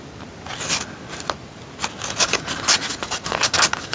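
Card-stock paper pieces being handled and slid into a paper pocket: a faint rustle about a second in, then a run of short, crisp paper clicks and scrapes of card against card.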